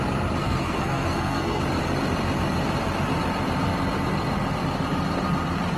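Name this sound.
tractor engine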